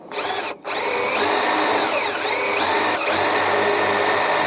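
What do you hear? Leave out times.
Yellow cordless drill drilling into the wooden barn owl nest box.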